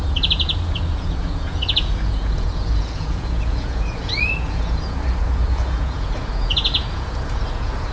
all the mornings of the ... - mar 23 2013 sat